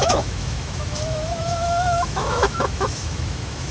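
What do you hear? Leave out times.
Barred Rock and Australorp hens clucking and calling, with several drawn-out calls.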